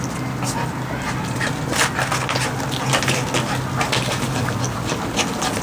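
Poodle puppies playing among plastic ball-pit balls: scattered light clicks and knocks, a few a second from about one and a half seconds in, over a steady low hum.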